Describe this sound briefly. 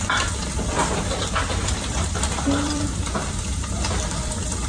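Udon noodles sizzling in oil and sauce in a frying pan: a steady sizzle with scattered sharp crackles.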